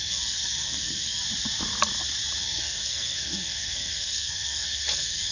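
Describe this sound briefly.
Steady high-pitched chorus of forest insects.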